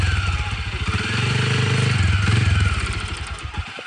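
Can-Am DS quad bike engine running and revving, rising and falling in pitch in two surges, then dying away shortly before the end.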